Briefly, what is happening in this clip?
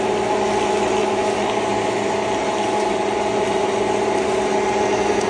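1616 screw-cutting lathe running under load while a large twist drill in the tailstock bores into a spinning metal backplate blank. Its geartrain gives a steady hum made of several held tones over a constant cutting hiss, with no change in speed.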